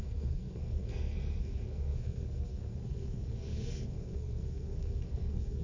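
Steady low rumble of a moving passenger train, heard inside the carriage.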